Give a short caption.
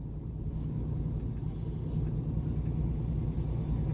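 MAN Lion's City G (A23) articulated bus's diesel engine idling steadily while the bus stands still.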